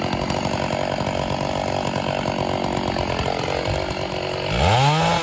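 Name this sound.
chainsaw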